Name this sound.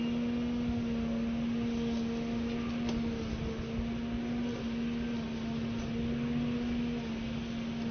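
lawn mower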